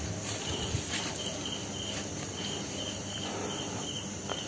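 Insects chirping faintly in a steady, evenly repeating pulse.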